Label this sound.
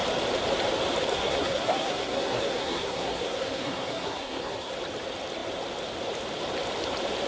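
river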